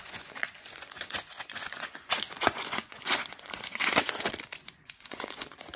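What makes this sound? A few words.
plastic wrapper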